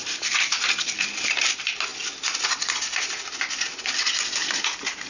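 Toothbrush scrubbing a wet plastic part of a Dyson V6 vacuum's cyclone: quick, scratchy brush strokes, one after another.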